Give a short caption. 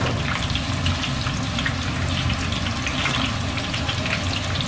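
Breaded pork cutlets deep-frying in hot oil: a continuous sizzle thick with crackles and pops, over a steady low hum.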